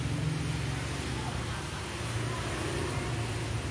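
A motor engine running steadily at idle, a low, even hum.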